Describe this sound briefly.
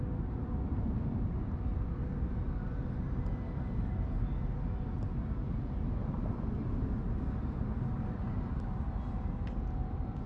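Steady downtown street ambience: traffic noise with a low rumble, and a few faint steady hums.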